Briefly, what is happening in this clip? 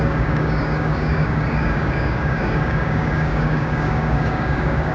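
Steady low drone of a cargo ship's machinery while its deck crane hoists a tween-deck pontoon.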